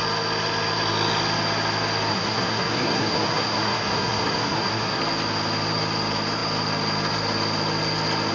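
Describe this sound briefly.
Kubota M6040 farm tractor's diesel engine running steadily under load as it pulls a rotary tiller through a flooded rice paddy.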